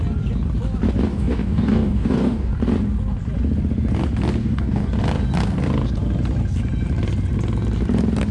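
ATV engine heard from on board, running steadily at low trail speed with small rises and falls in pitch. Scattered knocks and clatter come from the machine jolting over rough ground.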